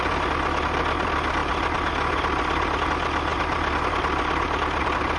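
DIY mini tractor running steadily at an even speed, a constant low rumble with a thin steady whine over it.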